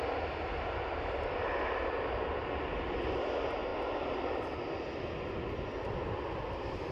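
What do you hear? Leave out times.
Airbus A330-200's twin Pratt & Whitney PW4170 turbofan engines running loud during the landing rollout just after touchdown: a steady, heavy rush of jet noise with a low rumble underneath.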